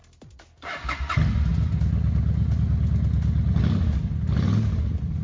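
Honda Shadow 750 motorcycle's V-twin engine started on the electric starter about a second in, catching almost at once, then idling steadily.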